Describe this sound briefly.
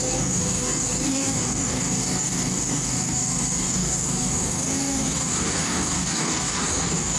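Small engine of a home-built wheel loader running steadily as it pushes and lifts snow with its bucket.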